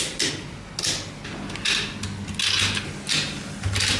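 Wooden date drums of a ROKR 'Time Engine' desk calendar being turned by hand, giving irregular wooden clicks and clatters as the rings move, with the busiest run of clicks a little past the middle.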